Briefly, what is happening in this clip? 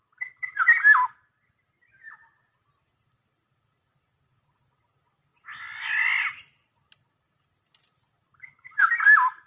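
Black-naped oriole calls.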